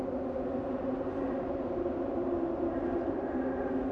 under bridge at river tejo. cars run over metal grades, train tracks below. incredible soundscape.
Lisbon, Portugal, 3 July 2010